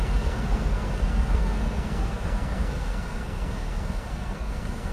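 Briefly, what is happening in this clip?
Wind buffeting and road noise in an open convertible on the move.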